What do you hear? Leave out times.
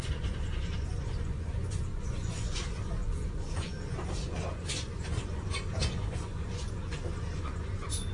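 Double-decker bus in motion, heard from the upper deck: a steady low engine and road drone, with scattered clicks and rattles.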